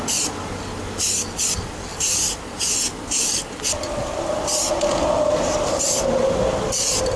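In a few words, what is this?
spray paint can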